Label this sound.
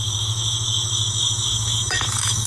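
rooster, engine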